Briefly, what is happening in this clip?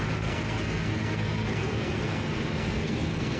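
Steady rumble of city road traffic.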